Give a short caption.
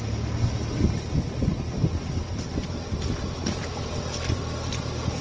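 Nissan Terrano SUV's engine running steadily under load as it crawls through deep, water-filled mud ruts on big mud tyres.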